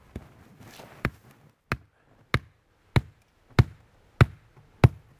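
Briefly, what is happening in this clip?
Hatchet pounding a wooden stake into the ground to anchor the canvas tent's wall.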